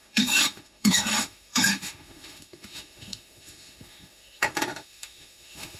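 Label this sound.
ladle and wok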